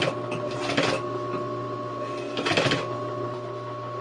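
Industrial sewing machine with its motor running steadily, broken by a few short bursts of stitching through heavy canvas.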